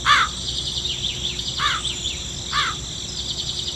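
Nature ambience: a steady high insect trill, like crickets, with a bird giving three short chirps.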